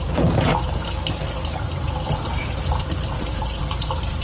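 Kitchen faucet running steadily into a stainless steel sink. About half a second in, a short loud rustling tear as a paper towel is pulled off the roll.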